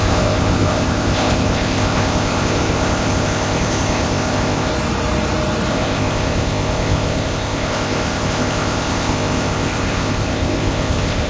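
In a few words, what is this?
vehicle interior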